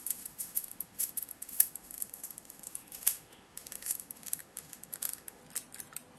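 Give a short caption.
Aluminium foil wrapper of a dark chocolate bar crinkling and crackling in the hands as it is opened.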